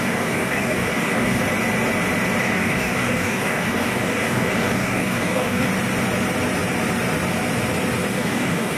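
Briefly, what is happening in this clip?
Electric motor driving a multistage centrifugal water pump.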